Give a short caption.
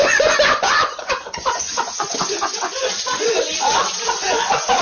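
Loud, sputtering coughing from someone choking on a mouthful of dry cinnamon, mixed with laughing and shouting voices.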